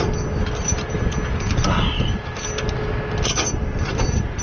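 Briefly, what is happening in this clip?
Tow truck engine running steadily under a string of sharp, irregular metal clinks and clanks from the towing hookup gear.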